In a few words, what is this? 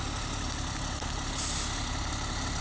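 truck engine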